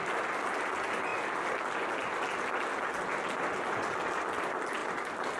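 A roomful of guests applauding, steady clapping that stops near the end.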